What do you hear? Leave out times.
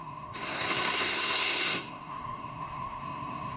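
A hand-held woodturning gouge cutting into a wooden plate spinning on a lathe, a loud hissing scrape of shavings coming off. It comes in several cuts with short pauses.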